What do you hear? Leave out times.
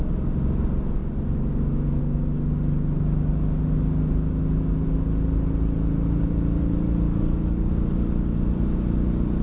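Mercedes-AMG GT's twin-turbo 4.0-litre V8, tuned to 612 hp, pulling hard at full throttle in seventh gear, heard from inside the cabin. The engine note climbs slowly and steadily as the revs rise.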